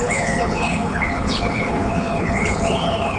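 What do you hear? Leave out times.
Garden birds chirping and twittering, with short whistled notes that glide up and down. A steady droning tone runs underneath.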